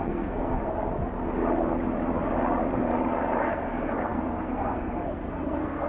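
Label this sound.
engine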